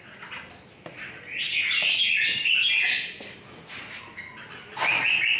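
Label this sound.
songbird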